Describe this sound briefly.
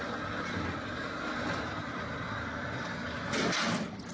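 QT4-18 hydraulic concrete hollow block machine running through its cycle.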